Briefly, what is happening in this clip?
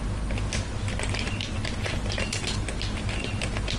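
Typing on a computer keyboard: irregular clicking keystrokes over a low steady hum.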